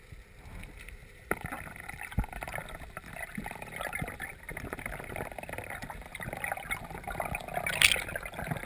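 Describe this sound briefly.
Underwater water noise heard through a camera housing: rushing and gurgling water with bubbles while a diver handles a speared hogfish.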